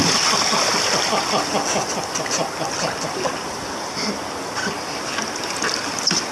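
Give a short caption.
A sea kayak capsizing.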